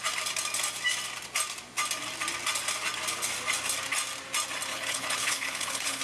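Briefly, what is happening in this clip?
Rosenqvist SR60 rail-changing machine working along a track, steel rail scraping and clanking over the ballast with machinery running.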